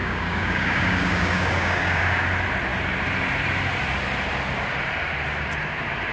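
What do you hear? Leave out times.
Honeybee colony, a newly hived swarm, humming inside the hive as it clusters on fresh natural comb.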